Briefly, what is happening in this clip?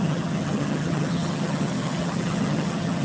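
Surf breaking and wind on the microphone, with the faint steady drone of an engine out on the water, where an amphibious personnel vehicle is heading out through the waves.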